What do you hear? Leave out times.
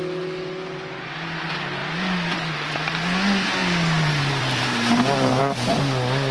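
Rally cars accelerating hard one after another, each engine revving up and dropping back with every gear change, the sound swelling and fading as one car goes and the next arrives.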